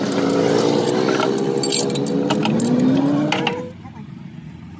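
Steel valve springs and pushrods clinking together as they are handled over the cylinder head, against a motor vehicle engine running nearby with its pitch rising. The engine sound and the louder clinking stop abruptly about four seconds in, leaving only faint metal clicks.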